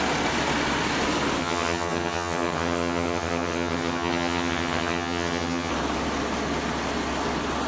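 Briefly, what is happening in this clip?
Tracked rice combine harvester running steadily at close range: a constant loud drone of its engine and threshing and unloading machinery.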